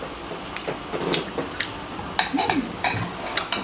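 Metal forks tapping and scraping on a plate as pieces of brownie are cut and picked up: a scattered run of light clicks.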